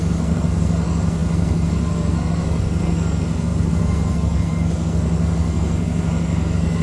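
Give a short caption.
Paperboard machine running, its rollers and drives making a steady, loud mechanical drone: a strong low hum with a few faint, steady high whines over it.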